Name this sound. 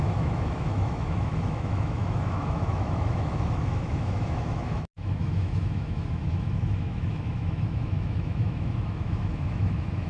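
vehicle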